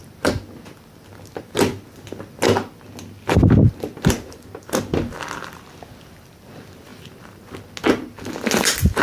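Styrofoam-bead slime (floam) being squeezed, pressed and pulled by hand, giving irregular crackles and sticky pops. The loudest pop comes about three and a half seconds in, with a quick run of smaller ones near the end.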